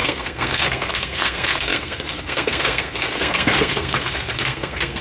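Paper sheets and a plastic blister pack being handled: irregular rustling and crinkling.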